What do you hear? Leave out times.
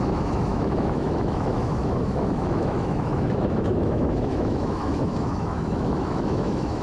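Steady rush of wind on the camera microphone, mixed with the rolling of 26 x 4.8-inch knobby fat-bike tyres over a dirt singletrack at speed.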